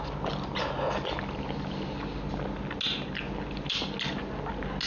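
Close-up chewing of crisp raw cucumber: soft wet munching with three sharp, crisp crunches in the second half.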